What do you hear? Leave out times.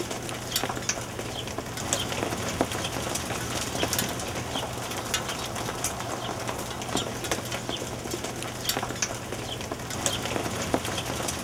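Hail falling steadily: a dense, continuous patter of many small sharp clicks as hailstones strike the ground and nearby surfaces.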